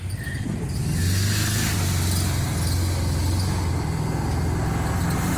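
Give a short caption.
VW Kombi van driving, heard from the back of the open-topped body.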